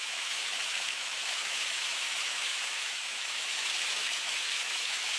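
Steady rush and splash of a thin waterfall pouring down a rock face.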